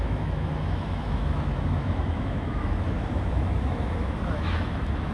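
Steady low rumble of a double Protos electric multiple unit train pulling away into the distance, mixed with wind buffeting the microphone.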